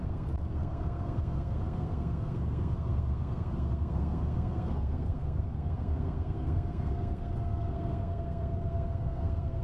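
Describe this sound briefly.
Leyland Olympian bus with a Gardner 6LXB six-cylinder diesel and ZF gearbox running at a steady cruise, heard inside the passenger saloon. A deep, steady drone with a faint whine that slowly shifts in pitch.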